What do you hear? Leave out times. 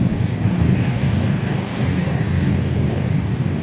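Steady motor-vehicle engine noise, typical of motorcycles and traffic running close by.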